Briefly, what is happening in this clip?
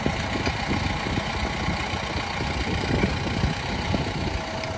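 John Deere tractor engine running.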